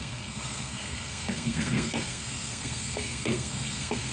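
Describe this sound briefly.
Ground pork dropped into hot oil in a wok and frying with a steady sizzle.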